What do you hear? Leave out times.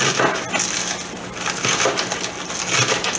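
Chef's knife chopping scallions on a cutting board.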